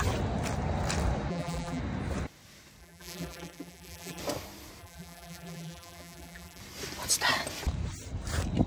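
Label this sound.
car engine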